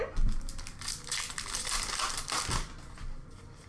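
Trading cards being handled and sorted by hand: a run of light flicks and clicks as cards are slid and set down on a stack on a glass countertop, with a few sharper taps, thinning out in the last second.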